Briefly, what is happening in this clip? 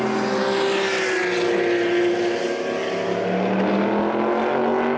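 Toyota Supra GT300 race car's 3.4-litre V8 running hard, its pitch climbing and falling again several times as the revs rise and drop.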